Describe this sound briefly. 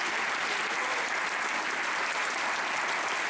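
Concert-hall audience applauding.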